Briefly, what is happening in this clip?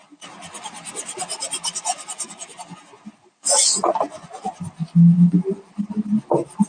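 Gray crayon rubbing on paper in quick, light back-and-forth colouring strokes, a soft rapid scratching.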